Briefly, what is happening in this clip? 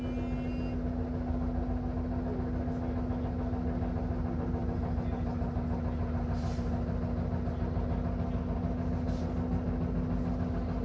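Inside a YuMZ-T2 trolleybus under way: a steady electric hum over the rumble of rolling and the body rattling.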